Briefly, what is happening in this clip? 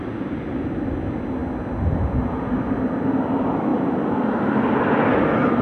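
Boeing 777-300ER's GE90 jet engines roaring as the airliner rolls out along the runway after touchdown.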